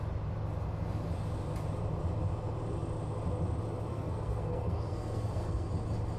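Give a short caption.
Duewag B80C electric light-rail car running along the line: a steady low rumble of wheels and running gear with a continuous hum and occasional small clicks.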